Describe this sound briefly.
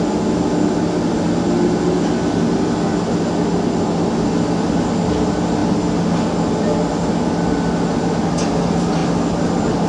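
Manchester Metrolink T68 tram heard from inside the car while running: a steady rumble with a constant low hum.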